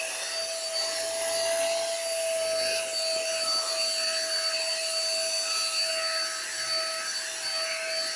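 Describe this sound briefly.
Vacuum cleaner running steadily with a constant whine, its nozzle being drawn over a black Labrador's coat.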